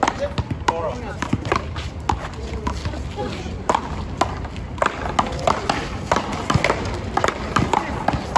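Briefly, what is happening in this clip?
Paddleball rally: repeated sharp smacks of paddles hitting the rubber ball and the ball striking the concrete wall, coming at irregular intervals, sometimes two in quick succession, with voices in the background.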